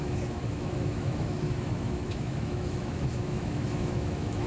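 Steady low rumble inside the cabin of a parked Airbus A330-200 from its air-conditioning, with a faint steady hum on top.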